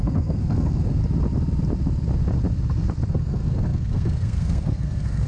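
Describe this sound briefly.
Motorcycle engine running steadily while riding at road speed, with no clear revving or shifting.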